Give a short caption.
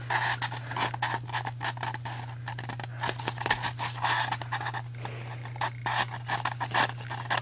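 Paper rustling and crackling as hands curl a cut sheet of patterned craft paper into a cone, with dry scraping as it rubs against itself and the cutting mat, in many small, irregular crackles.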